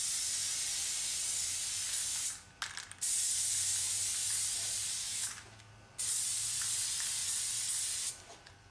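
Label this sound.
spray can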